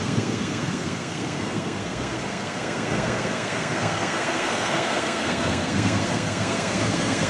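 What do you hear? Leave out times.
Surf washing onto a sandy beach in a steady hiss, with wind rumbling on the microphone in gusts.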